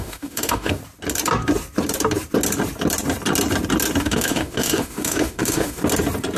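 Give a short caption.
Hand ratchet wrench with a socket on a nut, clicking in quick runs as the handle is swung back and forth, with short pauses between strokes.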